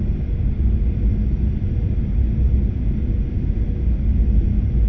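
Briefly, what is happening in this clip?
Steady low rumble of an airliner's engines and rushing air heard inside the passenger cabin during the descent to land, with a faint steady hum running through it.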